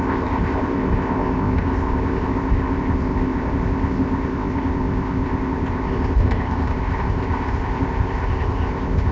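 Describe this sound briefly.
Cabin noise of a Boeing 737 MAX 8-200 taxiing, heard from a window seat over the wing: its CFM LEAP-1B engines at idle thrust with a steady hum and a low rumble from the rolling wheels.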